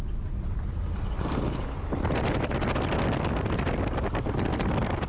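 A car driving on an unsealed gravel track, heard from inside the cabin as a steady low rumble. From about one and a half seconds in, tyre noise and a dense crackle of gravel and stones are added.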